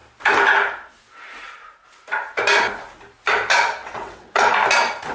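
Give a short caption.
Wooden knocks and clacks of arms and hands striking a wall-mounted Wing Tsun wooden dummy (muk yan chong), its wooden arms and trunk. The strikes come in quick flurries of several hits each, with short pauses between them.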